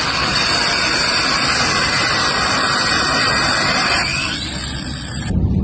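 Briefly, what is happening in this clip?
Angle grinder with a cutting disc grinding through an air compressor's metal casing: a steady, harsh hiss with a high whine.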